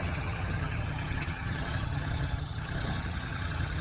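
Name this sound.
tractor engine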